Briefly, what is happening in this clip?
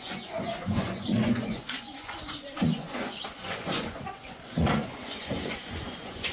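Pigeons or doves cooing softly, with a few short scraping strokes of a plasterer's trowel on the wall.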